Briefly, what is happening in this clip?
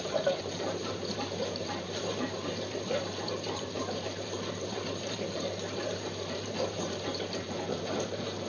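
Aquarium box filters bubbling and trickling water in a steady wash.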